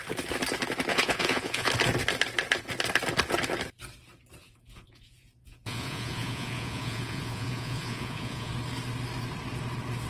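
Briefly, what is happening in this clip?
Duck meat and sliced onion frying in a nonstick pan.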